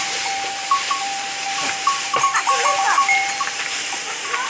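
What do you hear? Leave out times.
Bells on bullocks ringing in a steady, rapidly repeating tinkle as the animals walk in circles over straw, treading out grain in traditional threshing, with occasional soft knocks.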